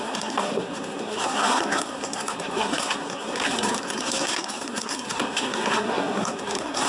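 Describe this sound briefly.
Cardboard phone box being opened and handled: flaps folded back and packaging pulled, with many small clicks, taps and scrapes and some rustling of the plastic wrapping.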